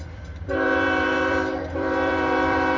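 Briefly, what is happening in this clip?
Freight locomotive's multi-chime air horn sounding a chord for a grade crossing.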